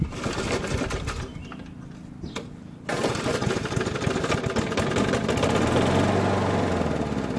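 Briggs & Stratton 3.5 hp engine on an old Snapper push mower being pull-started: a short burst about half a second in, then it catches suddenly about three seconds in and runs, its speed sagging toward the end. It is running on gas poured into the cylinder, and the owner blames carburation: the carburetor needs cleaning.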